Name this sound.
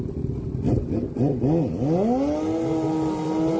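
motorcycle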